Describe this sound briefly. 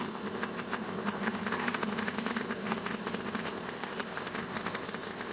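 Emax 1806 brushless motors and HQ propellers of a Diatone 250 FPV quadcopter buzzing steadily in flight, heard from the onboard camera, the pitch drifting up and down as the throttle changes.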